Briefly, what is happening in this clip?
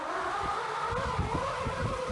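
Diatone GT200S FPV racing quadcopter's brushless motors and propellers whining as it lifts off and hovers, the pitch wavering and creeping up with throttle.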